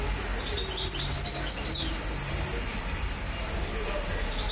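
A bird chirping: a quick run of high notes for about a second and a half, starting about half a second in, and a second run beginning near the end, over a steady low hum.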